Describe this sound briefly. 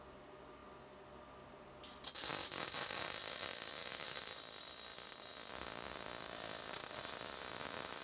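MIG welder arc running solid (hard) wire on the root pass of a 5-inch pipe.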